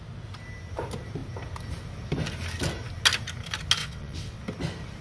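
Handling clicks and knocks of a grey plastic air-conditioner control board housing being taken apart by hand: a handful of short, sharp plastic clicks spread over the seconds, above a steady low hum.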